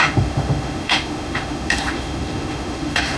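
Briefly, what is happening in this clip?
Spoons and cups clinking against enamelware bowls and mugs while eating: about ten sharp, irregular clinks over a faint steady low hum.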